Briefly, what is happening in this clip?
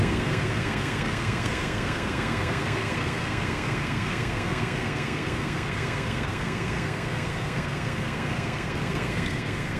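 Steady rushing of storm wind through trees.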